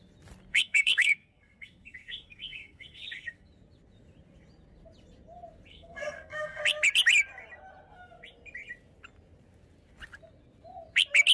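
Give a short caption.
Red-whiskered bulbul singing: short phrases of chirping, warbling notes.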